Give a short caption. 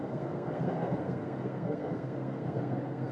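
Kintetsu 9020 series electric train (Mitsubishi IGBT-VVVF) heard from inside the car while running at speed.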